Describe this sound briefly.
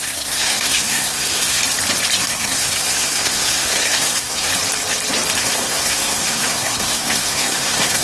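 Bone-in kalbi short ribs deep-frying in hot oil in a copper pot: a steady, dense sizzle with fine crackling.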